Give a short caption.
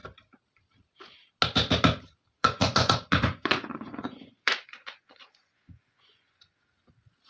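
Metal and wooden parts of a 12-bore double-barrel shotgun being handled and fitted together on a workbench: scattered clicks and knocks.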